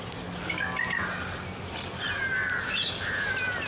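Birds calling: a string of short chirps and a few longer falling calls, over a faint steady low hum.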